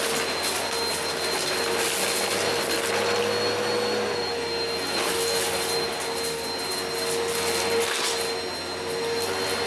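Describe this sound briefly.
Upright vacuum cleaner running with a steady motor whine while its brushroll sucks up shredded cardboard pieces from carpet. The pieces crunch and rattle up the nozzle in many sharp clicks.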